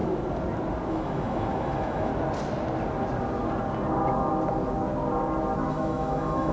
Astronomical Tower
Combination of Bells ringing on a Sunday at noon